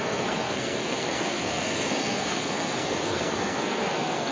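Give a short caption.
The Sesia, a mountain river, rushing over its stony bed in a steady, even noise.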